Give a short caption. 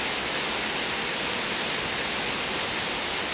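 Heavy thunderstorm rain pouring down steadily, a dense, even hiss with no breaks.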